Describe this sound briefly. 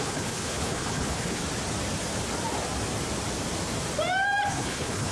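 Loud, steady rush of a waterfall.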